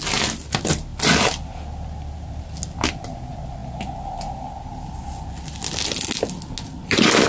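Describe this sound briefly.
Lilac slime studded with small foam beads being stretched, pulled apart and squeezed by hand: sticky crackling and tearing noises in short spells.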